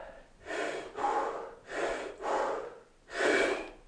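A man breathing hard through the mouth under a heavy barbell during a set of back squats: five forceful breaths in quick succession, the last the loudest.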